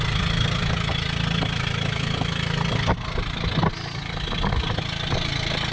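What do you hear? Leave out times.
Motorized outrigger boat's engine running steadily under way, with wind and rushing water over a steady hiss.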